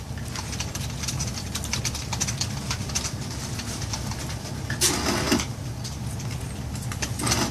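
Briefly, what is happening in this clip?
Pen tip scratching on a card while inking line work: quick, irregular short strokes.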